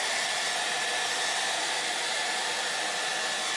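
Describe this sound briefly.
Handheld hair dryer running steadily, blowing air over wet pour paint on a canvas: an even rush of air with a thin, high, steady whine.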